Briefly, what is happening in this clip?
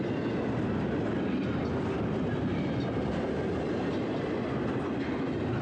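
Long double-stack intermodal freight train rolling past close by: a steady rumble of steel wheels on rail with clickety-clack over the joints.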